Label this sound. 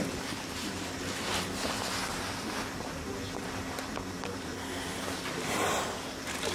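room tone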